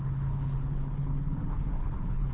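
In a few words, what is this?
car engine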